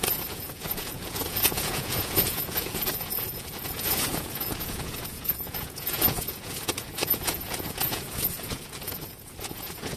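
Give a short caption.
Ice-fishing tent fabric buffeted by strong wind: a steady rushing with irregular flapping knocks and rattles throughout.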